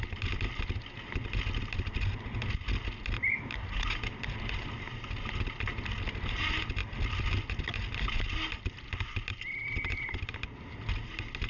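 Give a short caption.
Downhill mountain bike descending a rough dirt trail, heard from a camera riding with it: continuous rattling and knocking as the bike runs over bumps and roots, over a steady low rumble. A few brief high squeaks come through.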